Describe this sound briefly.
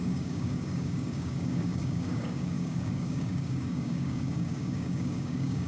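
Power forging hammer running idle with a steady low drone and no blows struck.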